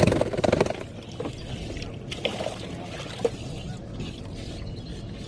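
Water sloshing and splashing in a bass boat's live well as largemouth bass are grabbed out by hand, with a louder stretch of splashing in the first second and a short knock about three and a half seconds in.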